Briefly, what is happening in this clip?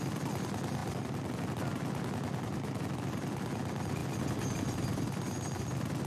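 Long bursts of rapid machine-gun fire.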